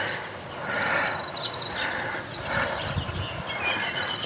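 Small songbird singing: a string of quick, high chirps with a short rapid trill about half a second in, over faint outdoor background noise.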